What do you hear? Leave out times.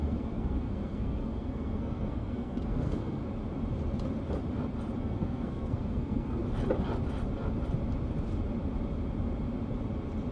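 Truck heard from inside the cab, crawling along a rough sandy dirt track: a steady low engine and road rumble with scattered knocks and rattles as it bumps over the ruts.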